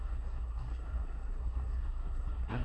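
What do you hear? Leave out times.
Dashcam audio recorded inside a moving car: steady low road and engine rumble.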